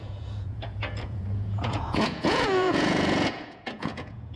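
Half-inch air impact wrench tightening a crossmember nut: a steady low hum, then from about two seconds in a loud burst of rapid hammering whose pitch falls as the nut draws up. It pauses briefly near the end.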